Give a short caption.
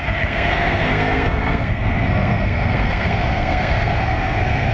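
KTM 990 SMR's LC8 V-twin engine under hard acceleration on track, the revs climbing through each gear and dropping at each upshift and on braking into corners, over and over.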